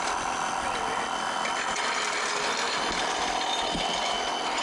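Portable air compressor running with a fast buzzing chatter, getting louder about two seconds in, pumping air into a car tire through a hose on the valve.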